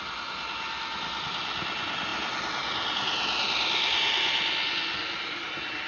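H0-scale model steel train, hauled by a model CFL G1206 diesel locomotive, running past: a thin, high rolling and motor noise that swells to a peak about three and a half seconds in and then fades, with a slight falling whine as it goes by.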